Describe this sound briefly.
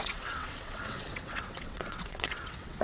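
Snake meat sizzling loudly as it is stir-fried in a wok.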